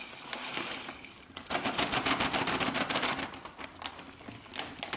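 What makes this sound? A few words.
pouring cereal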